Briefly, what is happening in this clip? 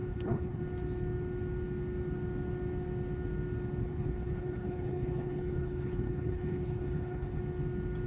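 Cabin noise inside an Airbus A319-132 taxiing after landing: its IAE V2500 turbofans idling under a steady low rumble with constant hums.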